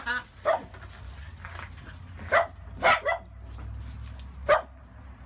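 Puppies barking and yipping in play: a string of short, sharp barks at uneven intervals.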